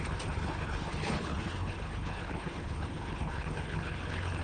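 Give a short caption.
Farm tractor engine running steadily while the tractor is driven.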